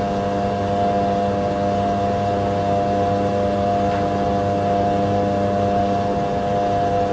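Metal lathe running steadily during a runout check on a live centre, a steady motor hum made of several level tones over a light hiss.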